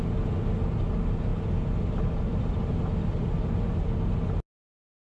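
Steady engine and road noise of a heavy-haul semi truck cruising down the highway, heard from inside the cab. It cuts off abruptly about four and a half seconds in.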